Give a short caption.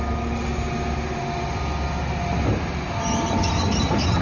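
John Deere 350G LC excavator's diesel engine running steadily at idle.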